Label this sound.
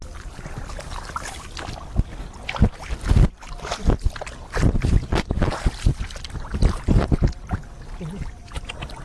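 water splashing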